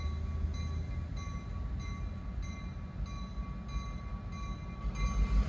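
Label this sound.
diesel locomotive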